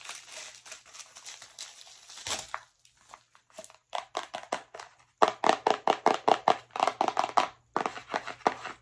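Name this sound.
fingernail tapping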